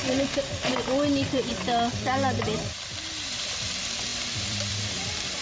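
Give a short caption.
Strips of pork belly sizzling as they fry in a pan on a portable gas stove, a steady hiss.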